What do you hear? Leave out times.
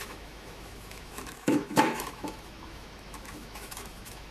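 Clear plastic clamshell blister pack being opened and handled.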